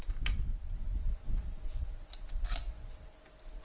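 Steel link bar and mounting bracket being handled against a steel fab table: a few light clinks and knocks, with one brief metallic ring a little past halfway, over a low rumble that eases off in the second half.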